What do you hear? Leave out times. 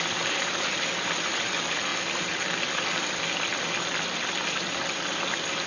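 Whole galunggong (round scad) shallow-frying in hot oil in a pan: a steady sizzle.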